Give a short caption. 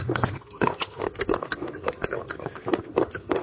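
A person biting and chewing crunchy dry clay pieces: a dense, irregular run of crunches.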